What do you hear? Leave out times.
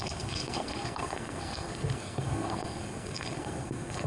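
Small dog eating dry kibble from a metal bowl: faint, irregular crunching and sharp clicks as it chews.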